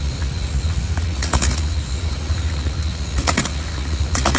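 A large bug batting against the hanging tent light and tent fabric, making faint clicking taps in quick clusters about one and a half seconds in and twice near the end, over a low steady hum.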